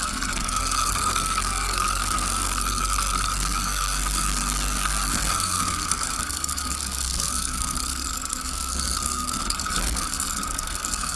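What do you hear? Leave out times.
Racing kart engine running hard on track, a steady high buzz that wavers slightly a few times as the karts brake and accelerate through corners, over a heavy low rumble.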